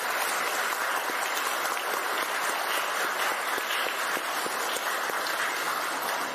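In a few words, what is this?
applause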